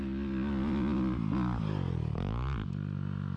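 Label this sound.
dirt bike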